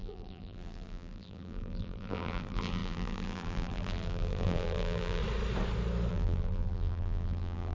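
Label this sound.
vehicle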